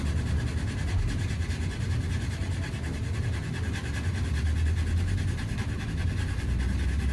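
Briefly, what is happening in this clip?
2B graphite pencil shading on drawing paper: faint, repeated scratching strokes back and forth, over a low background rumble.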